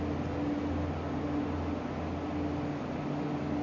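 Cable car station machinery running as a gondola cabin moves through the boarding loop: a loud, steady low hum with a higher steady tone above it.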